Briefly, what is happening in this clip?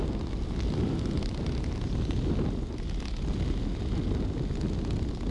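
Airflow buffeting a helmet-mounted camera's microphone during a parachute descent: a loud, steady low rush.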